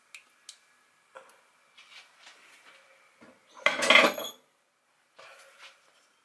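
Kitchen crockery handled on a counter: a few light clinks, then one loud clatter of dishes about three and a half seconds in.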